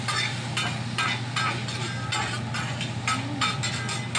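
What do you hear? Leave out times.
Metal spatulas clicking and scraping on a hibachi flat-top griddle as food sizzles, in quick clusters of sharp clicks, over a steady low hum.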